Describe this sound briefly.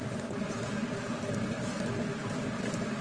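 A steady machine hum: a low drone with several held tones that runs on unchanged, with a few faint knocks.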